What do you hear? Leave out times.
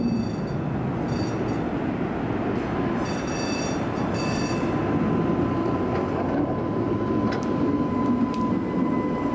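Electric streetcar rolling past close by.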